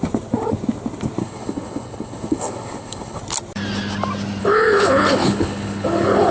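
Kittens at play: faint scuffles and patters of paws on a carpet, with one sharp click a little past halfway. Then a steady low hum and a short mewing call about four and a half seconds in, followed by a fainter call.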